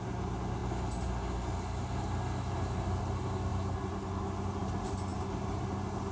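A fire truck's engine running steadily while driving, heard from inside the cab over road noise; the engine note changes near the end.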